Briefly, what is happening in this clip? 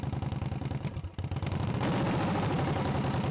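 1976 Harley-Davidson Shovelhead V-twin, freshly rebuilt (cammed, flowed, balanced), running loud on one of its first runs; it distorts on the microphone.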